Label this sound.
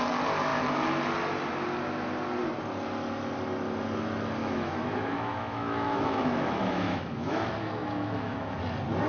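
drag car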